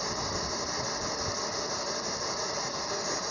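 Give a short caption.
Spirit-box radio ("noise box") static.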